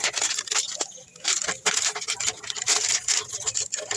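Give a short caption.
Scissors snipping through a thin clear plastic bottle: a rapid run of crisp cuts and crackles of the plastic.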